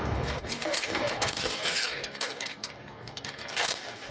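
Chain on a tubular steel stall gate rattling and clinking as it is unhooked and the gate swung open: a run of sharp metallic clinks, with louder clusters at the start and near the end.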